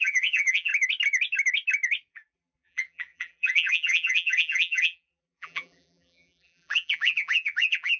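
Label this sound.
bulbul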